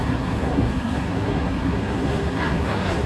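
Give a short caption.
Heuliez GX 137 city bus idling at a stop.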